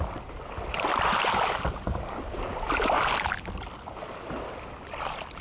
promenade au fil de l'eau, Brison-Saint-Innocent, France - Vaguelettes
Au bord de l'eau, près d'un morceau de bois flotté mis en mouvement par la force des vagues.
France métropolitaine, France, 6 September 2022, ~12:00